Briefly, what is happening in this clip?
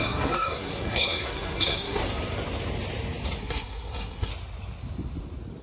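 A pair of Dv12 diesel-hydraulic locomotives passing close by, their engines giving a heavy rumble. The wheels click at a steady pace over the rail joints with a short ringing tone on each click.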